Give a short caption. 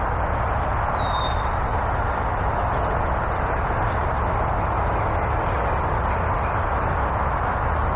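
Steady rush of flowing river water.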